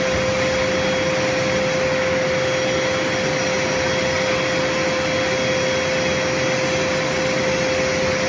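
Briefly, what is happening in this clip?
Large hydraulic forming press running under load as its die presses down on a hot steel plate.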